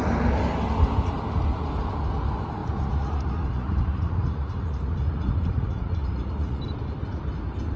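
Norfolk Southern freight train's diesel locomotives running, a steady low rumble that is briefly louder about half a second in.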